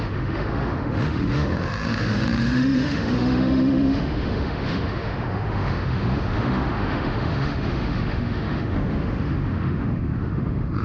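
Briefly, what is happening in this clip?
Dirt bike engine heard from the bike itself while racing on a motocross track, revving up and falling back again and again as the throttle is opened and closed and gears are changed.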